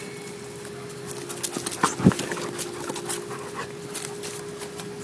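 Ten-week-old Doberman Pinscher puppies at play: a run of light clicks and scuffles, loudest about two seconds in.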